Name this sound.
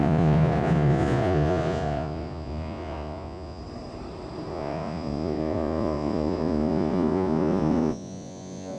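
aircraft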